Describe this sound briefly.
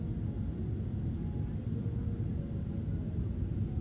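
Boeing 777-300 cabin noise in flight: a loud, steady low rumble of the engines and rushing air.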